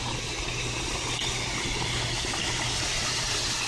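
Pot of pasta water at a rolling boil, a steady bubbling hiss, joined toward the end by a brighter, louder hiss: chicken, onions and peppers sizzling in the frying pan.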